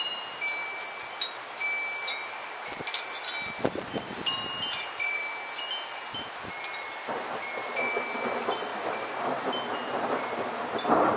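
Wind chimes ringing irregularly, short bright tones at several pitches struck by storm wind, with a rushing wind noise that grows louder over the last few seconds.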